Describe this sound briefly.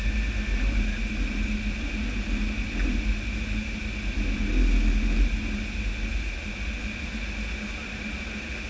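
Cockpit noise of an Airbus A320 in flight on approach: steady rumble of airflow and engines with a constant hum.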